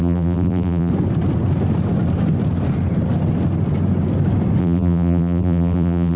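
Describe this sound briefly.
Steady engine and road noise of a moving vehicle, heard from inside the cabin as a constant low rumble.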